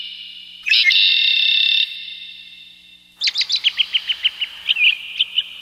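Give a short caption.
Birdsong.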